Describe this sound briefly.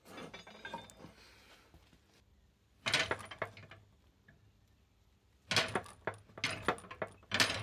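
Sharp metallic clinks and taps of steel tools against a steel block and press as a touch mark is stamped into a forged spring fuller. They come in clusters with quiet gaps.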